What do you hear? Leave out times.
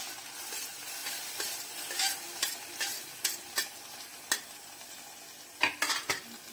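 Aloe vera gel frying in amla oil in a steel kadai.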